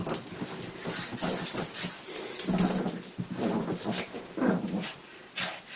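Two Boston terriers play-fighting, growling and grunting in short irregular bouts, the heaviest three about a second apart around the middle.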